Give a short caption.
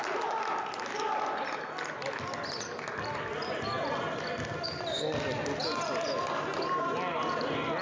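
Basketball game sounds echoing in a gym: a ball bouncing on the court and players' footfalls, under steady talking and calling from players and spectators.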